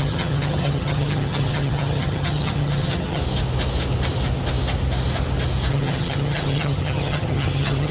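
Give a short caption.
Steam traction engine pulling an eight-bottom plow under load, its exhaust chuffing in a steady rhythm over a continuous low rumble.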